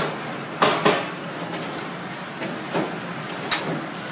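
A few light clicks and clinks of a serving utensil against a ceramic plate as food is put onto it, two close together about a second in, over a steady background hiss.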